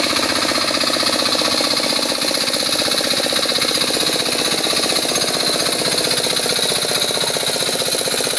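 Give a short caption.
Hand tractor engine running steadily as the machine works through flooded paddy mud. It chugs on without pause, its pitch drifting a little up and down as the load changes.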